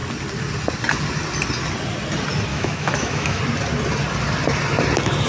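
Steady low rumble of a vehicle engine, with a few scattered sharp clicks, the loudest about four and a half seconds in.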